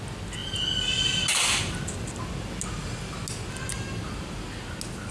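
Thin side-cutting pliers prying and peeling a nickel strip off the end of a lithium battery cell: a short metallic scrape leads into a loud snap about one and a half seconds in, followed by a few sharp clicks of the pliers on the metal.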